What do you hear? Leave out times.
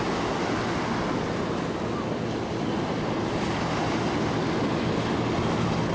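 Black Sea surf breaking and washing in the shallows: a steady rushing noise.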